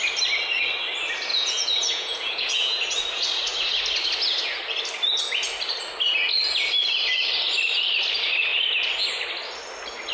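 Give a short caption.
Many small birds chirping and singing at once, a dense, unbroken run of short high notes.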